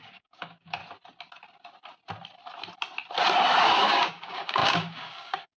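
Cardboard box being opened by hand: short scratches and clicks as the paper seal sticker is picked at and peeled, then a louder scraping rustle of cardboard and packaging about three and a half seconds in as the box comes open. It stops about a second before the end.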